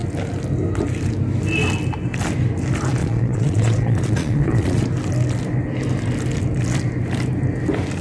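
Green spatula stirring and scraping a moist vegetable-and-egg stir-fry in a nonstick pan: soft, irregular scrapes and pats, with a low steady hum underneath.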